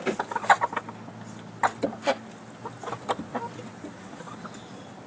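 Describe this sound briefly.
Domestic hens clucking in a few short clusters of sharp notes.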